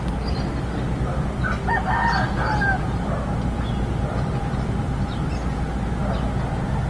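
A single faint rooster crow about one and a half seconds in, lasting about a second and falling off at the end, over a steady low background hum.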